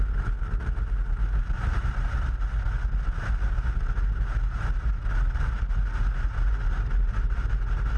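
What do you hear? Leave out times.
Wind rumble on a helmet-mounted camera's microphone over a KTM 990 SMT's V-twin engine at cruising speed.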